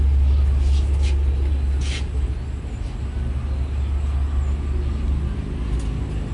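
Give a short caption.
Steady low rumble of a large vehicle's engine running.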